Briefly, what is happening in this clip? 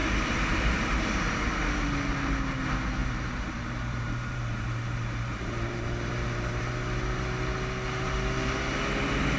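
Yamaha motorcycle engine heard from the rider's helmet over wind rush, the revs changing with the throttle and gears.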